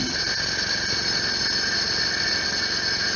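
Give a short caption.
Electric angle grinder with a cutting disc running with a steady high whine as it saws grooves into a brick.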